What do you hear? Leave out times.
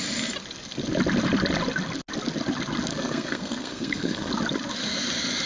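Scuba diver breathing through a regulator underwater.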